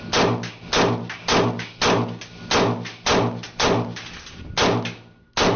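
AK-74 rifle firing 5.45×39mm rounds in steady semi-automatic fire: about ten sharp shots, roughly two a second, each with a short ringing echo, and a slightly longer pause before the last two.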